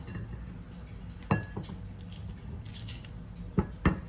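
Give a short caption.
Pot rim and chopsticks clinking against a ceramic bowl as a saucy stew with glass noodles is tipped and scraped into it: four sharp clinks.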